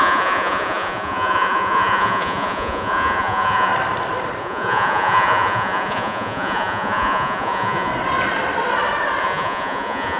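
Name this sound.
voices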